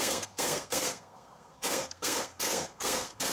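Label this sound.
impact wrench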